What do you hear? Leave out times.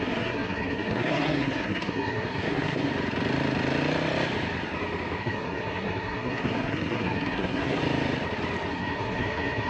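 Small dual-sport motorcycle engine idling steadily.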